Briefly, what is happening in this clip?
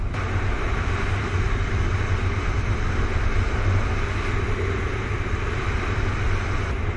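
Motorcycle riding along a gravel dirt road, its engine and road noise heard from a camera mounted on the bike. A steady low rumble runs underneath, and the sound changes abruptly a few times.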